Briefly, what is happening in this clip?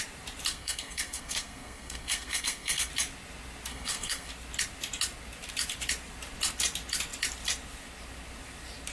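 Typing on a computer keyboard: quick irregular runs of key clicks.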